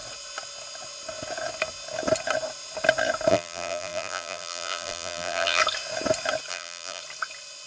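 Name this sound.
boat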